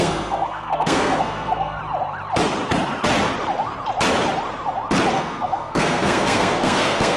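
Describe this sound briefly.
Repeated loud bangs of gunfire from riot police weapons, with a siren wavering over them.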